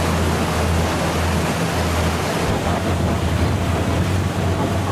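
Motorboat under way: a steady rush of water and wake along the hull over the low, steady hum of the boat's engine, with wind on the microphone. The hiss eases slightly about halfway through.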